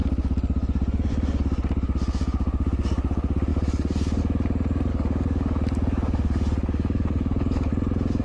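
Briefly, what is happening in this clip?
1997 Honda XR650L's single-cylinder four-stroke engine running steadily as the dirt bike is ridden.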